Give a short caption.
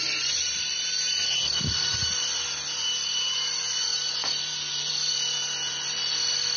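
Tiny electric motors and propellers of an LED flying ball toy spinning with a steady high-pitched whine. A few light knocks sound over it.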